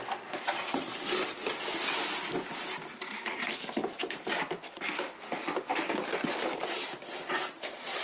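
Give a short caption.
Cardboard packaging being handled and opened by hand: continuous scraping and rustling of cardboard, with many sharp knocks.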